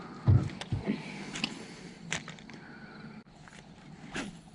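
Scattered knocks and clicks of fishing gear being handled in a small jon boat, with a dull thump about half a second in and a sharp click near the middle.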